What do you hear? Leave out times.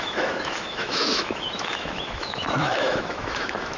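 Footsteps of a person walking through grass, an uneven series of scuffs and rustles.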